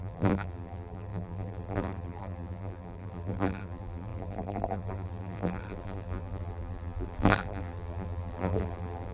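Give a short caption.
Choppy water slapping against the bow of a wooden Venetian boat.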